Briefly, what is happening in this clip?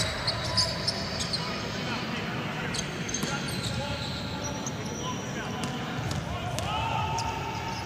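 Live basketball in an indoor arena: a basketball bouncing on the hardwood court, and sneakers squeaking in short high chirps, over the steady murmur of voices in the hall.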